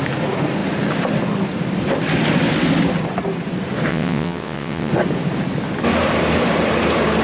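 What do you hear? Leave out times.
Toyota Fortuner 4x4 crawling over loose slate rocks and mud: stones knock and crunch under the tyres now and then over the engine, with heavy wind noise on the microphone.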